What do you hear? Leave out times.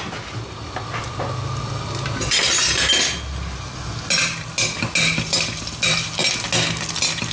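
Grated ginger sizzling steadily in hot olive oil in a steel kadai.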